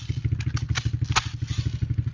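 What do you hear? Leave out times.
A motor or engine running steadily with a fast low throb, with about a dozen sharp clicks at irregular intervals over it.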